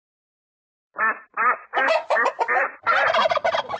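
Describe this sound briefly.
Recorded farm-animal calls from a phone app.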